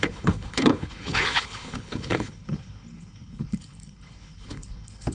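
Handling noise inside a plastic sit-on-top fishing kayak: irregular knocks, clicks and scrapes as fishing gear and the seat frame are moved, with a longer rustling scrape about a second in.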